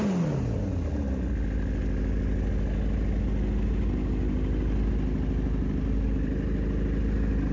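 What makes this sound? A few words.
motorcycle engine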